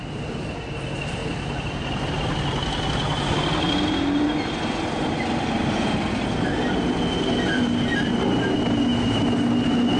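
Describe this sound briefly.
Class 55 Deltic locomotive.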